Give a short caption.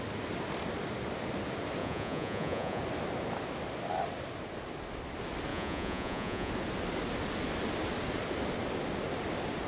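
Steady surf washing on the beach.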